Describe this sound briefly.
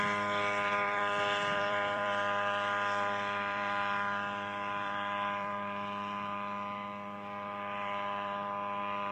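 Aerostar unmanned aircraft's engine and propeller droning steadily.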